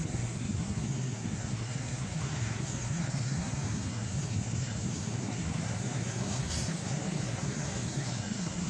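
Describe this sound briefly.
Steady low rumble with an even hiss over it, level throughout, with no distinct calls or knocks.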